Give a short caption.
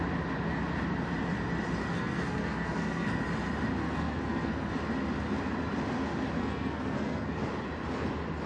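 A CN diesel freight locomotive's engine drones steadily as it passes, with a steady high whine, while freight cars roll by behind it, their wheels rumbling and clicking over the rails.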